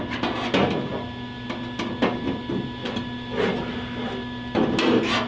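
A tool knocking and tapping irregularly against the truck's sheet-steel panel as a piece of metal is bent out of the way, with the strongest strikes about half a second in and a quick pair near the end.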